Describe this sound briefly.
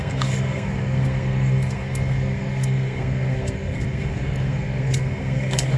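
A motor vehicle engine idling with a steady low hum. Scattered light clicks come from gloved hands handling a lump of epoxy putty.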